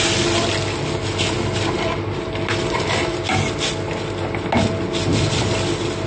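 Ladle stirring hot broth in a stainless steel pot as gelatin powder is poured in, knocking sharply against the pot three times about a second apart, the middle knock loudest. A faint steady hum runs underneath.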